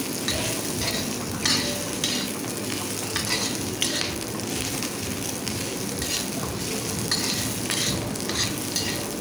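Sliced onion and garlic sizzling in oil on an iron tawa, nearly browned, while a metal spatula stirs and scrapes them across the pan in repeated short strokes.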